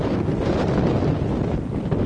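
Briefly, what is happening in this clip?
Wind buffeting the microphone: a loud, steady low rumble that swells and eases in gusts.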